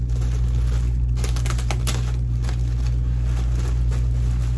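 Plastic packaging crinkling and rustling in short, irregular bursts as a jacket is handled and unwrapped.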